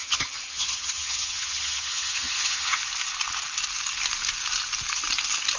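Food frying in oil in a pan: a steady sizzle full of small crackles, with a few louder pops near the start.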